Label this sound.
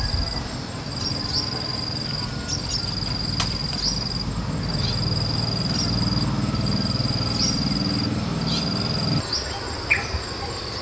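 insects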